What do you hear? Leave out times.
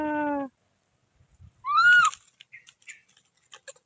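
Baby macaque calling.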